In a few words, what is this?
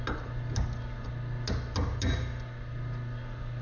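metal parts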